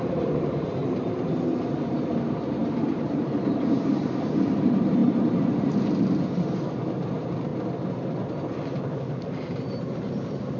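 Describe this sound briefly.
Scania L94UB bus heard from inside the saloon while it drives: a steady engine and road drone.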